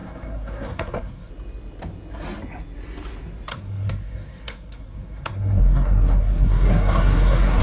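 Viessmann Vitodens 100 combi boiler being reset: a few sharp clicks, then about five and a half seconds in its circulation pump starts with a steady low hum, and a faint rising whine comes in near the end. The pump is running again after being reconnected, clearing the F1 circulation fault.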